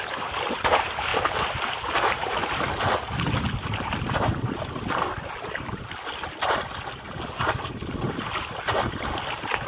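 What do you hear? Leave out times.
Water splashing and sloshing again and again as a polo fish trap is worked, with wind noise on the microphone.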